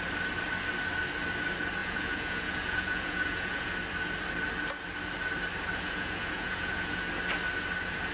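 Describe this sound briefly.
Large sawmill band saw running and sawing timber: a steady whine from the blade over a dense rushing noise.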